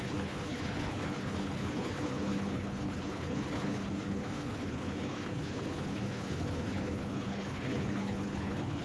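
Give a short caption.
Steady machinery drone with a constant low hum over a loud hiss, unbroken throughout.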